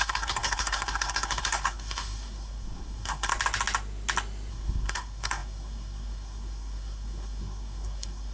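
Computer keyboard being typed on: a fast run of keystrokes for about two seconds, a shorter burst a little later and a few single taps, then the typing stops about halfway through. A steady low electrical hum runs underneath.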